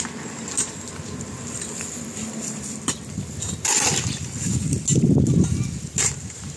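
Irregular knocks and clicks, about seven of them spread unevenly, the loudest about three and a half seconds in, with a low rumble around five seconds in.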